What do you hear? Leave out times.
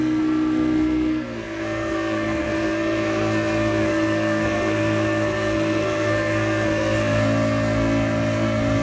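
The engine of a watercraft towing a banana boat, running at steady high speed with water rushing in its wake.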